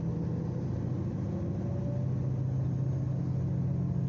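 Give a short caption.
Diesel express train heard from inside the passenger car as it pulls away from a station.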